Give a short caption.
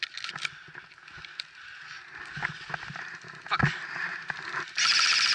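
Footsteps and twigs crackling on a forest floor.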